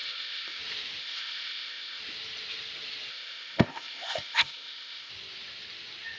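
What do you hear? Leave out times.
Steady hissing background noise.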